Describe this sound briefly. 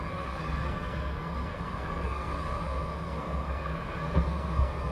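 Riding noise from a Gotway MSP electric unicycle at speed.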